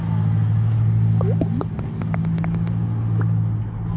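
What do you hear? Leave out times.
A steady low mechanical hum.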